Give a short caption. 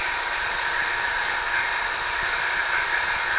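Steady, even hiss with no other sound: the recording's own background noise.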